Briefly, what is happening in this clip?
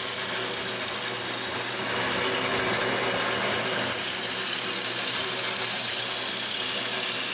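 Wood lathe running with a steady motor hum while a hand-held turning tool cuts the spinning wood spindle, a continuous hiss of shavings.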